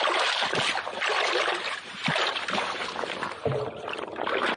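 Water sloshing and splashing as rubber boots wade through a shallow rock pool, in a run of uneven splashes.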